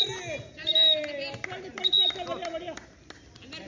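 Three loud, short shouts from players about a second apart, over other voices during a kho kho game.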